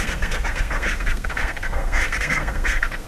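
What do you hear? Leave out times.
Felt-tip marker scratching back and forth on paper as an area is shaded in, a faint rasp of repeated strokes that comes and goes.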